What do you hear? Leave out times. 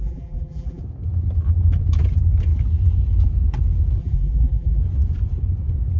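Car cabin while driving.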